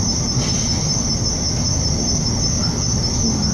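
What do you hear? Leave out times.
Crickets chirring steadily: a faint, continuous high-pitched trill.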